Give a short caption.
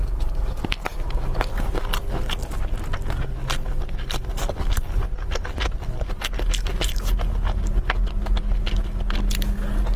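Close-miked chewing and biting of soft red-wrapped rolls, with dense wet clicking mouth sounds, over a steady low hum.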